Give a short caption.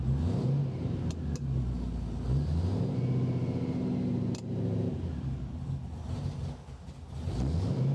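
MGB GT engine running and revved up and down several times, with steadier running in between.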